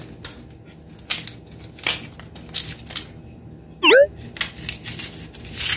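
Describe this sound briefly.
Dry red onion skin crackling and tearing as it is peeled off with a knife and fingers, in short irregular bursts.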